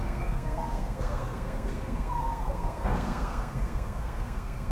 Forklifts, pop hits and announcements on a Monday afternoon, Stereo mic (Audio-Technica, AT-822), recorded via Sony MD (MZ-NF810, pre-amp) and Tascam DR-60DmkII.